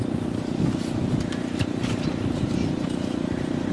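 A steady low hum with a few faint clicks.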